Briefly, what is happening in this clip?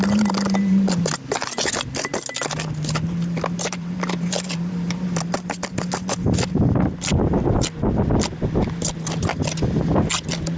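Sped-up shovel digging: a fast, dense clatter of the blade scraping and striking soil and stones.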